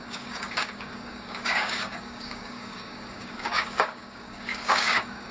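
Plastic lure packaging crinkling and rustling in several short bursts as the packages are handled, with a few light clicks and taps.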